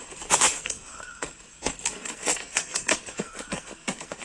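Empty plastic water bottles crackling and clicking as they are handled and bound together with cellotape: a string of sharp, irregular clicks.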